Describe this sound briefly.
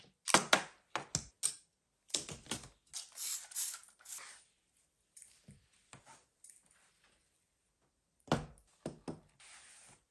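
Objects such as a mirrored tray and glass perfume bottles being lifted and set down on a dressing table top, giving a string of sharp knocks and thunks. Between them comes the softer rub of a microfiber cloth wiping the surfaces.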